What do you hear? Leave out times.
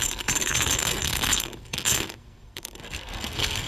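A hand rummaging through a cloth-lined bowl of plastic buttons and beads, the pieces clicking and clattering against each other in bursts.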